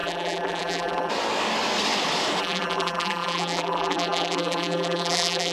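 Lancia Delta Integrale rally car's turbocharged four-cylinder engine running hard as the car approaches and passes. Its engine note drops about two and a half to three and a half seconds in as it goes by.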